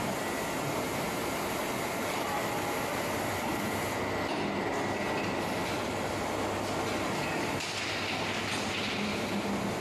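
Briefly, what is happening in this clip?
Steady machine noise from an automatic paint-pail filling and lid-pressing line running on a roller conveyor, with occasional knocks and clatters.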